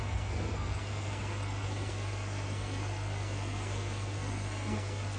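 Aquarium pump humming steadily under a continuous hiss of bubbling water.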